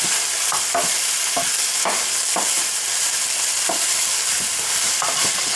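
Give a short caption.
Ground pork sausage and onion sizzling as they fry in a pan, with irregular clicks and scrapes of a spoon stirring and breaking up the meat against the pan.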